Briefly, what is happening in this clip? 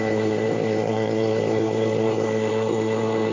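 Small portable inverter generator's engine running at a steady, even speed just after being pull-started.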